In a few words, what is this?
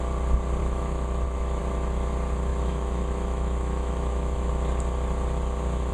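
rain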